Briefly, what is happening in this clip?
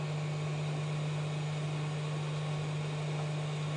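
A steady low hum over a faint hiss.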